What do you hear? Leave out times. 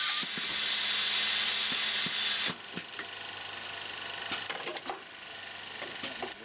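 Print-and-apply labelling machine running with a low steady hum.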